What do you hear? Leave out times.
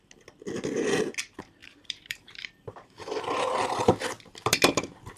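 Cardboard case of trading-card boxes being opened by hand.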